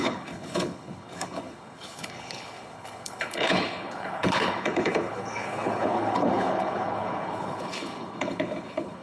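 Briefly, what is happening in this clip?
Hand tools knocking on steel rear suspension parts. A few scattered knocks and clicks come first.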